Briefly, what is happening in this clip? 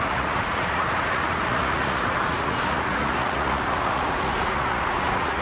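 Pegasus Airbus A321neo airliner on final approach with gear down: steady jet engine noise, even and unbroken, with a faint hum of tones under the rush.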